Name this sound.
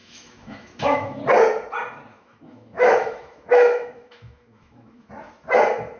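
dog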